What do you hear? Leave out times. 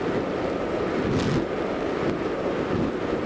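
Wind rushing over the onboard microphone of a flying RC wing.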